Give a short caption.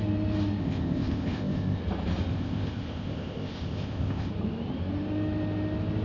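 Wright StreetLite single-deck bus heard from inside the passenger saloon while driving: a steady engine and road rumble with a drivetrain whine that rises and falls several times as the bus speeds up and slows.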